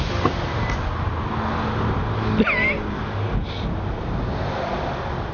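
Steady outdoor traffic noise from the road by a car dealership, with a couple of light clicks early on and a brief high, gliding chirp about two and a half seconds in.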